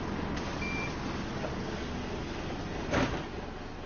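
Steady low rumble of a Wright StreetLite DF single-deck bus running, heard from inside the saloon. A faint click comes about half a second in, a short high beep near one second, and a sharp thump, the loudest sound, a little after three seconds.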